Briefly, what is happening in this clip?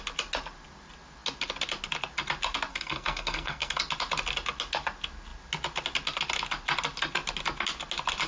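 Typing on a KBDfans Tofu 60% aluminium keyboard with lubed Sakurios silent linear switches (62 g), an aluminium plate and GMK keycaps.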